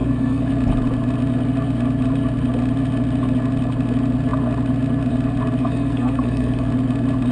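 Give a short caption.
Steady low mechanical hum of the aquarium's water pumps, heard underwater through a camera's waterproof housing; it holds the same pitch and level throughout.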